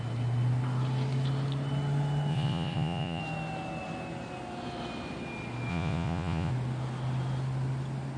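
Electric RC P-47 Thunderbolt with a 1250kv brushless motor whining in flight, its pitch falling slowly as it flies past and away. A steady low hum sits underneath, dropping out for a couple of seconds partway through.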